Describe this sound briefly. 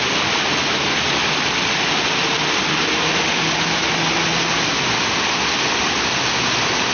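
Many jets of an ornamental fountain falling into its basin: a steady, unbroken rush and splash of water.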